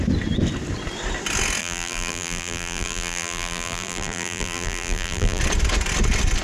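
Mountain bike ridden down a dirt single track: knocks and rattles of the bike over bumps, then a steady rushing noise of riding from about a second in.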